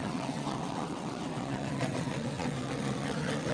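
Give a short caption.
Handheld gas torch burning steadily, its flame passed over wet acrylic paint to pop air bubbles in the white base coat.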